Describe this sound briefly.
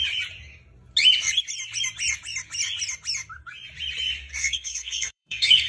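A flock of cockatiels chattering and squawking in fast, high chirps.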